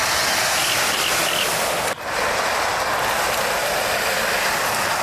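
Steady rain, an even hiss, with a momentary break about two seconds in.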